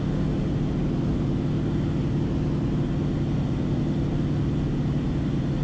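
Car engine and road noise while driving: a steady low hum that holds one pitch, over a constant rumble.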